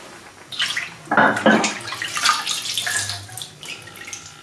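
A hand sloshing in a bucket of Evapo-Rust rust remover, then the liquid streaming and dripping off a lifted cast-iron vise casting back into the bucket. The loudest splashes come about a second in, fading to fainter drips near the end.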